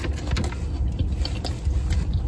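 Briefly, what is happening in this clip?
Close handling noise: irregular soft clicks and rustles right at the microphone, over a low rumble.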